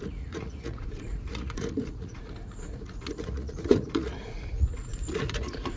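Light clicks and rustling of wires and a circuit board being handled, as spade connectors are moved from an old heat pump defrost board to a new one, with a sharper click about three and a half seconds in.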